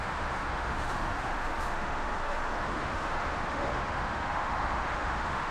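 Steady noise of highway traffic on Interstate 94: tyres and engines blended into one continuous rush, with no single vehicle standing out.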